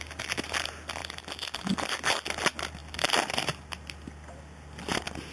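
Foil trading-card pack wrapper crinkling and tearing as it is opened by hand: a dense run of sharp crackles, loudest a little past the middle, with a few more near the end.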